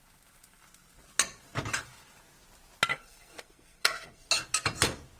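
A silicone spatula scraping a small frying pan, and the pan clinking against a ceramic plate as an omelet is turned out onto it. A handful of separate knocks and scrapes begin about a second in, and they come closest together near the end.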